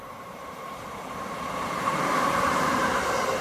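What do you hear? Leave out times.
Amtrak passenger trains on the Northeast Corridor.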